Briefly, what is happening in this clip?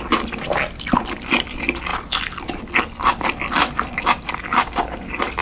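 Close-miked chewing of cold noodles and charcoal-grilled pork: a continuous run of quick, wet mouth smacks and small clicks.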